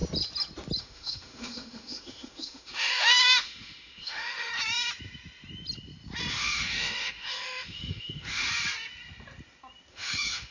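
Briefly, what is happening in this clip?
Large parrots squawking.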